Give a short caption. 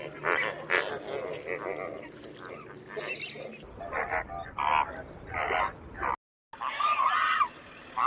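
Cattle mooing.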